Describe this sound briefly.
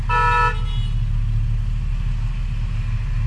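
Car engine and road noise heard from inside the cabin, a steady low rumble while driving.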